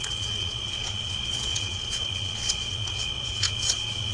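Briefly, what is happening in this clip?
A dollar bill being handled and folded, giving scattered faint paper crinkles and ticks, over a steady high-pitched whine and a low hum.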